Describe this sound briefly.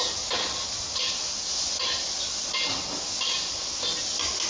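Metal spatula scraping and clanking against a wok over a high gas flame while flat rice noodles (ho fun) sizzle.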